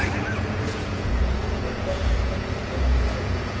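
Tractor diesel engine running, heard from inside the cab as a low rumble that swells and eases.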